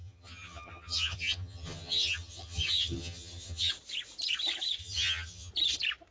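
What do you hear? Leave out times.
A flock of male budgerigars chattering: a dense, continuous stream of quick high chirps and warbles with short pauses.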